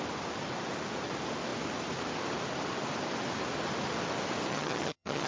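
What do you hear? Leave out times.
Steady rushing of a river running high after a flood: an even wash of water noise with no separate splashes standing out.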